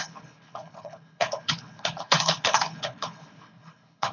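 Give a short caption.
Computer keyboard typing.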